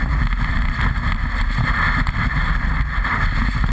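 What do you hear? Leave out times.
Snowboard sliding over snow, heard through a camera mounted on the board.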